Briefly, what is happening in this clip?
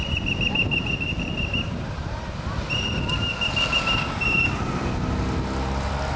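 Long, slightly fluttering blasts on a race marshal's pea whistle.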